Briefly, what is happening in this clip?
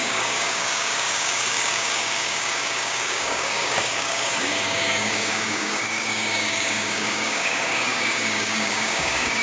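Upright bagless vacuum cleaner running over carpet, a steady rushing with a high whine, its low hum shifting as it is pushed back and forth.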